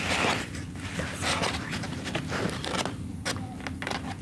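Crumpled aluminium foil crinkling as a small dog eats potato wedges off it, with its mouth making soft chewing and licking clicks: an uneven string of crackles and sharp little clicks.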